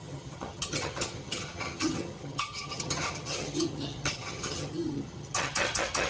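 A metal spoon stirring and scraping in a steel cooking pot, with repeated clinks against the pot, clustering into a quick run of clinks near the end.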